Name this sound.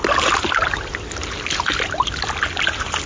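water splashing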